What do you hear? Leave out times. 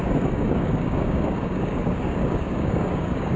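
Steady rush of wind on the microphone mixed with engine and road noise from a moving two-wheeler.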